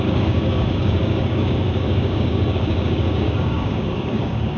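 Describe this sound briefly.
KiHa 120 diesel railcar running on the line, its engine droning steadily under power.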